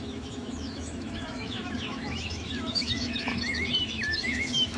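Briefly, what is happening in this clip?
Songbirds chirping and singing in short, varied phrases that come and go throughout, over a steady low hum.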